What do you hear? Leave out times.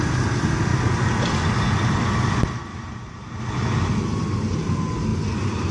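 SM42 diesel shunting locomotive idling with a steady low engine hum.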